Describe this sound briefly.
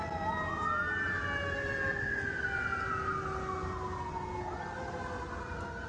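An emergency vehicle siren wails in slow rises and falls.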